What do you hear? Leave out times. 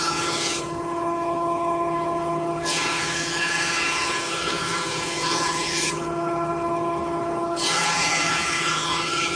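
Minimax FS41 Elite S combination jointer/planer running as a thickness planer, with a steady motor and cutterhead hum.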